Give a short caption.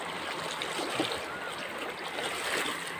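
Shallow river running over rocks: a steady rushing water noise.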